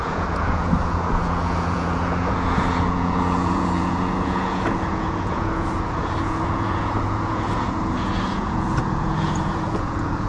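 A distant engine droning steadily, its pitch easing slightly lower near the start and climbing again near the end, with a few light clicks over it.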